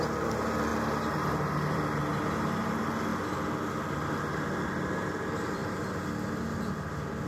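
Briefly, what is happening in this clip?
Passenger ferry's engines droning steadily, heard on board, with wind and rushing water over a strong low hum.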